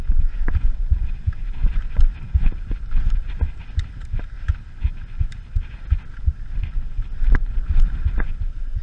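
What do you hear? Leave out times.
Mountain bike riding fast down rough, rocky dirt singletrack, heard from a camera on the rider: a continuous uneven low rumble of wind buffeting and jolts, with frequent sharp clicks and rattles from the bike over rocks and bumps.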